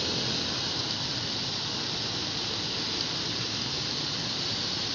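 Steady rushing noise of traffic on a flooded road, tyres pushing through standing water.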